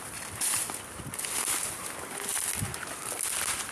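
Footsteps crunching and rustling through dry leaf litter on a forest floor, about two steps a second, as a person walks quickly.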